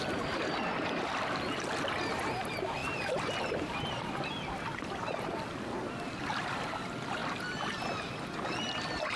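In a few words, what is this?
birds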